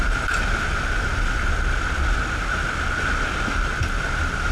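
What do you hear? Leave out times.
Steady rush of wind and wake water at the stern of a sailing boat under way, with a constant high-pitched whine.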